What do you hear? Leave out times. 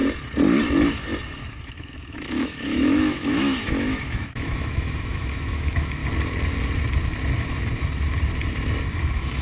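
KTM 350 XCF-W dirt bike's single-cylinder four-stroke engine revving up and down while ridden.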